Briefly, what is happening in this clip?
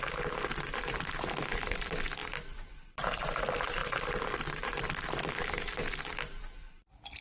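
Chocolate milkshake poured from a steel jug into a glass tumbler: a splashing, trickling stream of liquid. There are three separate pours, and each is cut off suddenly.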